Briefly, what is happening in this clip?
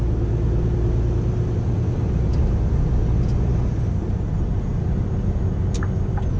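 Scania R450 truck's diesel engine running on the road, a steady low rumble.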